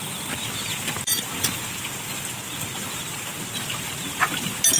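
A few scattered metal clinks of open-end wrenches on a hand tractor's engine mounting bolts, the loudest near the end, over a quiet background. The bolts are being loosened so the diesel engine can be slid back to slacken an overtight V-belt.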